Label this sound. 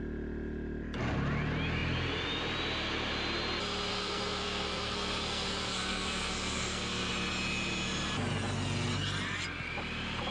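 table saw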